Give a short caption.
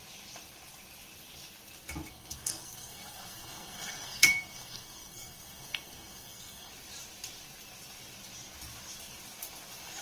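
Semolina (rava) balls deep-frying in hot oil in an aluminium kadai, a steady sizzle from the freshly added dough. A few sharp clicks stand out over the sizzle.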